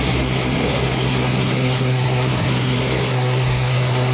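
Tractor diesel engine running steadily at an even speed.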